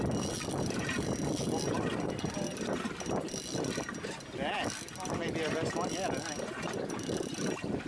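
Spinning fishing reel clicking and ratcheting in a rapid, irregular stream while a hooked shark is fought on the line.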